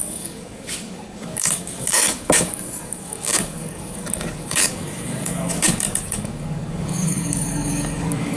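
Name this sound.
plastic pot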